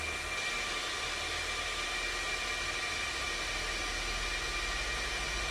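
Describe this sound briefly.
Cooling fans of an HPE ProLiant DL120 Gen9 1U server running at speed during its power and thermal calibration at boot: a steady rushing hiss with a high-pitched whine on top.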